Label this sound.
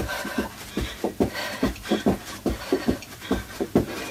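footsteps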